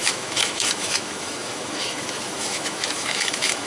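Duct tape being pressed around a label on an engine wiring harness: short crackles and clicks, a cluster in the first second and another about three seconds in.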